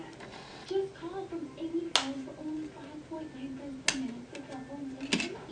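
Three sharp plastic clicks a second or two apart as a micro SIM card and its packaging are handled, with a faint wavering voice-like hum underneath.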